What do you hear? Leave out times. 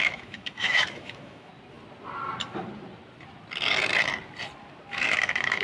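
A small metal knife blade scraping along a slate pencil, shaving its surface to powder in short spells of rasping strokes with brief pauses between them.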